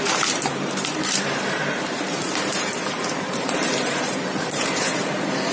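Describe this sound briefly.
Hands kneading sticky flour-and-water yeast dough in a glass bowl: faint squishing as the dough is squeezed and pressed.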